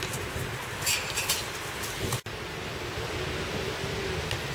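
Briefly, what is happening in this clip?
Footballs being kicked and caught in goalkeeper drills.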